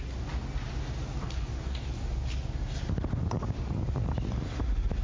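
Steady low rumble of room noise on the microphone, close to wind noise, with a few faint ticks. Fainter indistinct sound, possibly distant voices, comes in from about halfway through.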